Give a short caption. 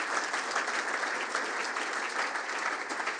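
Audience applauding.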